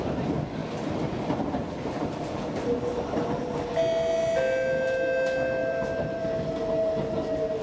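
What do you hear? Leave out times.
Inside a moving SMRT Kawasaki C151B electric train, with steady wheel-on-rail rumble throughout. The traction motors' whine rises in pitch as the train accelerates, holds.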